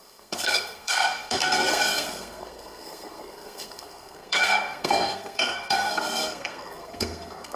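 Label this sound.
spoon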